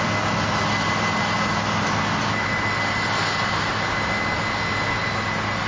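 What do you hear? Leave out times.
A tractor engine running steadily under load as it pulls a large square baler through wheat straw, with a thin steady high whine over the engine note.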